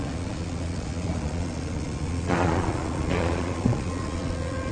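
Steady hum of woodworking machinery running, with two short scraping knocks of heavy timber about halfway through as a sawn beam is moved against the stacked boards.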